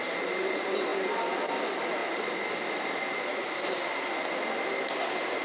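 Badminton rackets hitting a shuttlecock: a few sharp taps, the loudest about three and a half and four and a half seconds in, over the steady hum of an indoor sports hall with a faint constant whine.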